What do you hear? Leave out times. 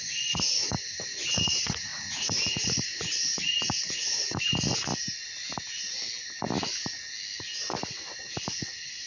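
A dense, steady chorus of tropical forest insects trilling high up.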